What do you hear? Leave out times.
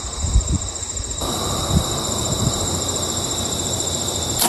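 Crickets chirring steadily.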